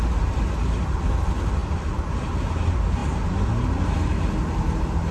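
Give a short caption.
Steady low rumble of road and engine noise inside a moving car's cabin.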